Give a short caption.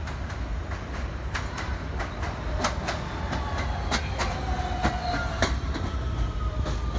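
R160B subway train with Siemens propulsion pulling into the station as it brakes. Its wheels clack over the rail joints, and a faint electric motor whine falls in pitch as it slows. The train grows steadily louder as it comes alongside.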